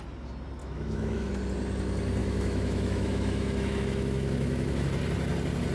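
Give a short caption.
Caterpillar 3406E inline-six turbo diesel pulling a Peterbilt 379, heard from inside the cab.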